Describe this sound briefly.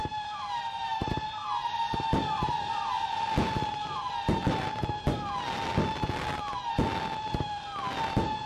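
Zena Sky High Whistle 25 mm firework cake firing whistling shots in quick succession.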